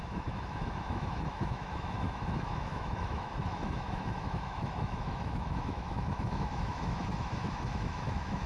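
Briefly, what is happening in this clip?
FS ALn 668 diesel railcar under way.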